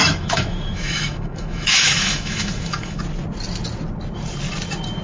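Roasted melon seeds poured from a non-stick pan onto a steel plate: a sharp knock of the pan against the plate, then about two seconds in a brief rush of seeds sliding onto the steel, followed by faint scraping and ticking as the last seeds are pushed out.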